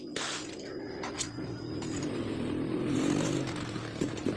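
Gas welding torch flame burning with a steady low rumble and hiss while a steel funnel for a motorcycle exhaust baffle is welded. There is a sharp tick about half a second in, and the rumble swells a little midway.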